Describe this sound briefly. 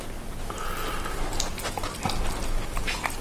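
Border collie eating dog-made kimchi bossam (cabbage and pork) from a hand: wet chewing and mouth smacks, with short sharp clicks of the teeth every so often.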